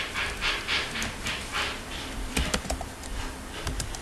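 Computer keyboard typing: a short run of sharp key clicks a little past halfway, and one more near the end, as a word is typed. Before that, a soft breathy sound repeats about four times a second and fades out.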